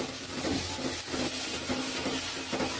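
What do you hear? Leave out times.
Masala paste of ground ginger, garlic, green chilli and powdered spices frying in oil in a karahi, stirred and scraped round the pan with a spatula: a steady sizzle with repeated scraping strokes. This is the spices being fried down (kasha) before the meat goes in.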